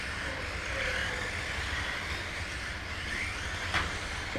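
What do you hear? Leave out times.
Several Mini-Z 1:28-scale electric RC cars racing, their motors and gears whining and rising and falling in pitch as they speed up and slow down.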